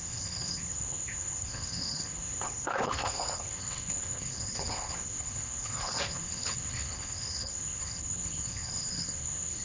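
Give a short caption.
Steady chorus of insects.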